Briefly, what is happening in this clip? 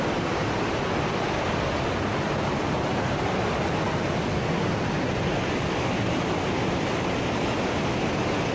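River rapids rushing steadily over rocks, a constant even wash of white water.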